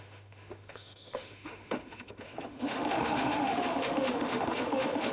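Domestic electric sewing machine running for the last few seconds, its needle stitching rapidly through thick cotton webbing and bag fabric, then stopping. Before it starts, only a few light clicks as the fabric is positioned under the presser foot.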